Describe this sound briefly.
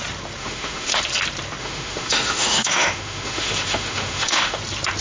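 Cabbage leaves boiling in a pan of water, with a steady bubbling hiss and scattered sharp clinks and scrapes of a utensil against the pan as the leaves are turned.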